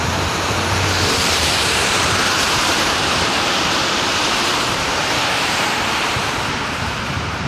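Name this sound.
car tyres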